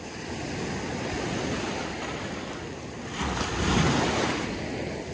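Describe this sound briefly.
Small ocean waves breaking at the water's edge and washing up the sand.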